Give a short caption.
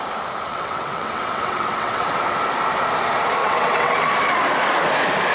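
SBB Re 460 electric locomotive and its passenger coaches passing close by, the wheels running over the rails with a steady rhythmic clatter that peaks as the coaches go past.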